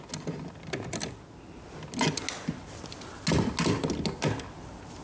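Light, scattered clicks and knocks of a hose connector's lock nut being spun on and hand-tightened on a can filler's panel, the loudest few about three to four seconds in.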